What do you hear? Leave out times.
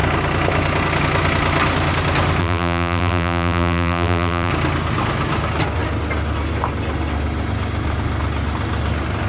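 Tractor engine running with a steady low drone, heard from the wagon it is pulling.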